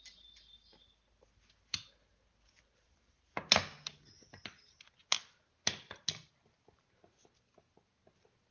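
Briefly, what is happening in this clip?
Large lever-type crimpers closing a copper lug onto heavy battery cable: several sharp metal clicks and knocks.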